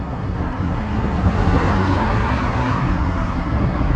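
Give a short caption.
A road vehicle driving past on a city street.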